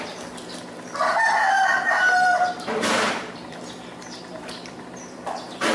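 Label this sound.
rooster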